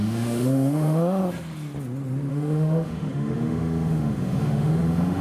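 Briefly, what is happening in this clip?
Turbocharged four-cylinder cars accelerating away from a junction.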